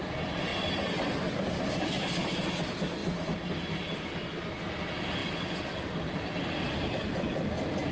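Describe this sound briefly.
CSX mixed freight train's cars rolling past close by.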